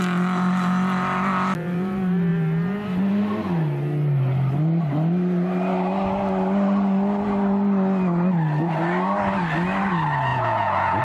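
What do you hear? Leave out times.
Rally car engine revving hard, its pitch climbing and dropping again and again through gear changes and lifts, with tyres squealing as the car slides.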